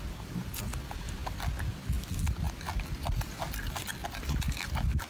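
Golden snub-nosed monkey chewing and smacking on a piece of fruit close to the microphone: irregular clicks several times a second, with a few low thumps in the second half.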